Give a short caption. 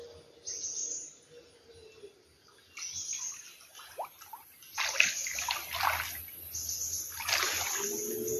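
Water splashing and sloshing in irregular bursts as a person wades and swims through chest-deep floodwater.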